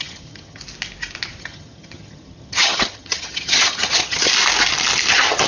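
Foil trading-card pack wrapper of 2015 Panini Diamond Kings crinkling: faint rustling at first, then loud, dense crinkling from about two and a half seconds in as the pack is ripped open.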